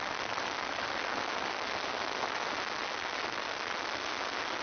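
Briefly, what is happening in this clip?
Strings of firecrackers going off in a dense, unbroken crackle at a steady, loud level.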